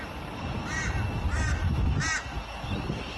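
A crow cawing: about five short, arched calls, spaced roughly half a second to a second apart.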